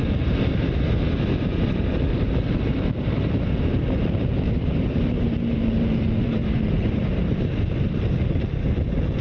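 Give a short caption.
Kymco Quannon 125 motorcycle engine running at a steady cruise under heavy wind rush, its note holding a near-steady pitch with small rises and dips.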